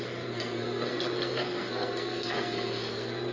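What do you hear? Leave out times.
Komatsu PC200 hydraulic excavator's diesel engine running with a steady drone.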